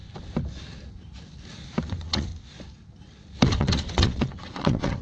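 Fishing-kayak seat being lifted by its front handle from its lowest setting: a few scattered clicks, then a run of loud clunks and knocks from the seat frame about three and a half seconds in.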